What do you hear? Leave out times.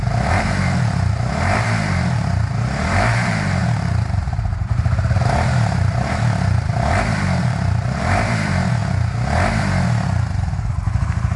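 Honda Winner 150's single-cylinder engine running through a Z1000-style aftermarket muffler with a car-type expansion chamber on the header pipe, which gives it a deep, warm note.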